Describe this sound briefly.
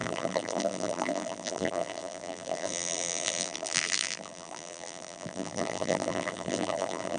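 Scuba regulator breathing underwater.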